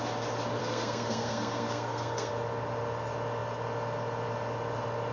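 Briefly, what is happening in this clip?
Steady mechanical hum.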